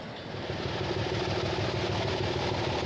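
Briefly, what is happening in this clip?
Model railway locomotives running along the layout track, with a steady motor hum and the clatter of wheels over rail joints.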